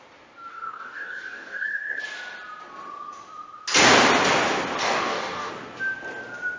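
A person whistling a short stepwise tune. About three and a half seconds in, a loud metal bang of the steel gate door echoes through the hall and fades over a couple of seconds. The whistling then goes on.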